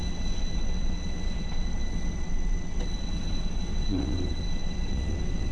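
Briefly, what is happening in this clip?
12-litre Cummins straight-six diesel in a semi truck, running loud and open with its exhaust and aftertreatment removed: a steady deep rumble, described as sounding gnarly.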